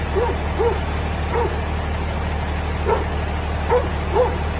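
A dog barking repeatedly in short, sharp barks: a quick run of four, a single one, then another few after a pause, over a steady low hum.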